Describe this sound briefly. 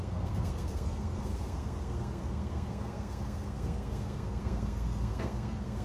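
Xiamen King Long XML6125 hybrid city bus on the move, heard from inside the cabin: a steady low engine and road rumble with an even hum.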